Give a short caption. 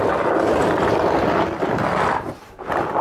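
A sheet of cement board scraping and sliding across a wooden floor as it is set into place, in two long scraping passes with a short break between them.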